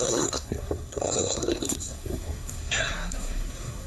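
A person drinking from an enamel mug close to the microphone, with about three audible gulps and breaths.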